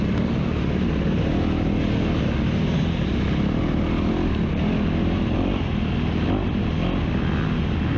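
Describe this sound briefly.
Dirt bike engine running hard under load, revving up and falling back again and again as the rider works the throttle.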